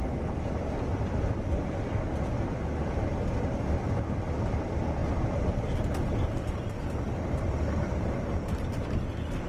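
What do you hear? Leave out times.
Volvo B450R double-deck coach underway: steady engine and road noise heavy in the low end.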